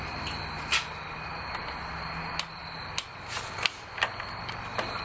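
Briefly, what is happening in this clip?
Ratchet of a click-type torque wrench clicking as a spark plug is tightened into a motorcycle engine.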